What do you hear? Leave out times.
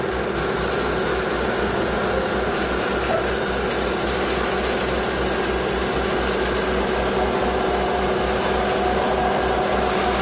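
Heavy diesel engines of asphalt delivery trucks and paving machinery running steadily, with a steady whine over the engine note.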